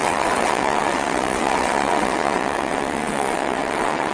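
Metro train running in the station, a loud steady rumble and rush from wheels on rails.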